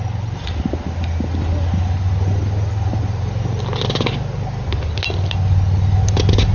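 A horse's hooves cantering on sand footing: scattered thuds and clicks, with a denser cluster about three and a half seconds in as it jumps a fence, over a steady low rumble.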